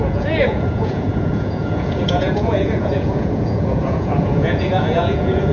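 Interior running noise of the Kalayang airport skytrain, a driverless rubber-tyred people mover, travelling along its elevated concrete guideway: a steady low rumble with a faint high whine above it, and muffled voices now and then.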